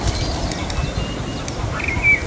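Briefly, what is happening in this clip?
Dog whining softly.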